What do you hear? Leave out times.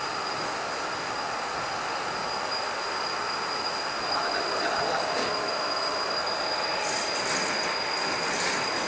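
Hydraulic vacuum compression moulding press running, its pumps giving a steady whine as the chamber is drawn down to vacuum.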